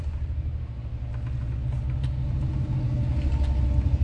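A TVS Apache RTR 180 motorcycle's single-cylinder engine running with a steady low rumble that grows slightly louder, with a few light clicks over it.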